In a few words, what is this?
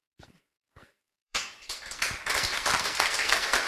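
applause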